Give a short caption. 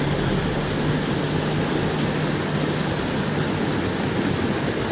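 Small stream rushing steadily over an old stone dam and through rocky riffles.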